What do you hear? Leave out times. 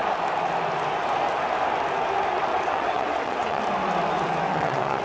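Large football stadium crowd cheering and shouting after a home goal.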